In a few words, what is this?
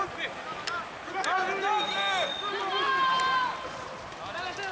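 shouting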